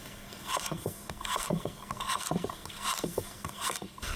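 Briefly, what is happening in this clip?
Chef's knife dicing carrots on a wooden cutting board: quick, uneven knocks of the blade striking the board.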